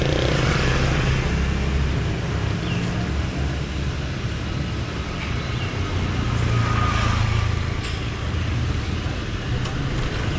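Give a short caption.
Road traffic: a steady low rumble with several vehicles passing one after another, each swelling and fading away.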